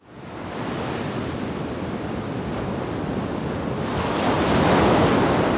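Heavy ocean surf breaking on rocks, a steady rushing wash that fades in just after the start and swells to its loudest about four and a half seconds in.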